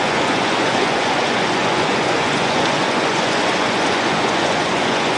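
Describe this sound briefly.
River water flowing steadily past, an even wash of noise that holds without a break.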